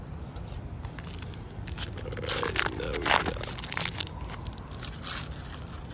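Foil wrapper of a trading-card pack being torn open and crinkled by hand: a run of crackling, tearing sounds, loudest around the middle.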